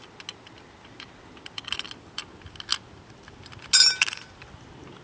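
Scattered small clicks and light metallic clinks from handling the Live Fire Sport's metal tin and its cotton fuel, with a louder, briefly ringing metallic clink about three and a half seconds in.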